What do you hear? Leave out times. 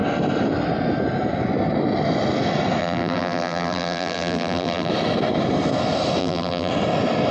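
Daher TBM 700's Pratt & Whitney Canada PT6A turboprop and propeller running at taxi power: a steady propeller drone with a high turbine whine.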